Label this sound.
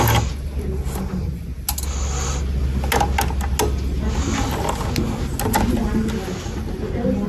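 sewing machine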